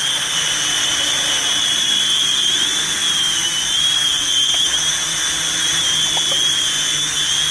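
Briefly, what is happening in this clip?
Y6 hexacopter's electric motors and propellers whining steadily in flight, the pitch wavering a little with throttle.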